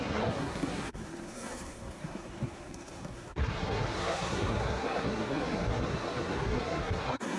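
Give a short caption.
Whitewater rapid rushing and splashing loudly around a packraft as it runs down through the waves.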